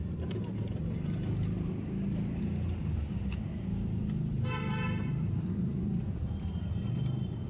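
A steady low hum throughout, with one short vehicle horn toot, about half a second long, near four and a half seconds in.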